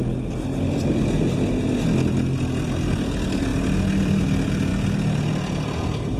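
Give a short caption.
High-pressure water jets of a Laserwash G5 touchless car wash blasting the car's windshield and body, heard from inside the cabin.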